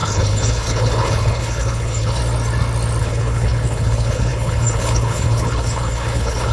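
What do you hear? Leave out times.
Diesel earthmoving machinery running under load with a deep steady engine drone, overlaid with squealing and clatter.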